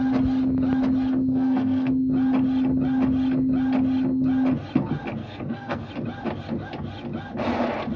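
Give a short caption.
Epson inkjet printer printing a page: brief whirring of the paper feed.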